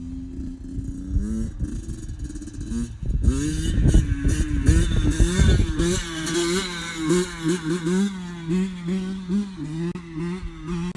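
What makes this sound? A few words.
motorcycle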